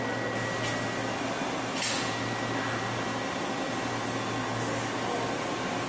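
Steady hum of a powered-up CNC vertical machining center standing idle, with a faint steady high whine and a few brief soft hisses.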